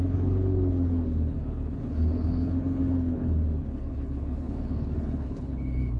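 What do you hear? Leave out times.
Iveco Eurocargo lorry's diesel engine heard from the cab.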